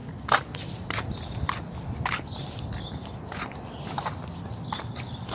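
Footsteps on a concrete sidewalk, a sharp step sound roughly every half second to second, over a low steady background rumble.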